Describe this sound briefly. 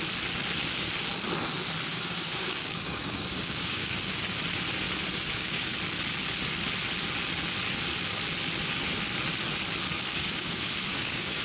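Hurricane ultralight aircraft's engine and propeller running steadily in cruise flight, under a heavy rush of wind over the microphone.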